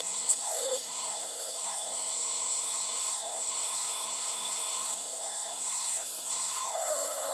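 Small rotary tool spinning a felt polishing wheel against a die-cast metal toy-car base, buffing it with metal polish. Its high motor whine dips and recovers in pitch again and again as the part is pressed onto the wheel and eased off. The recording is sped up.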